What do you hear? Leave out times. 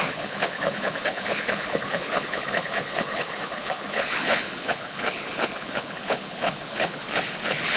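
Small homemade solenoid engine running.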